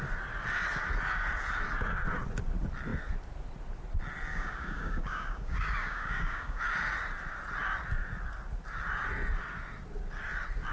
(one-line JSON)
{"date": "2010-01-14 10:57:00", "description": "Crows outside Sutton Pontz pump room", "latitude": "50.65", "longitude": "-2.42", "altitude": "29", "timezone": "Europe/Berlin"}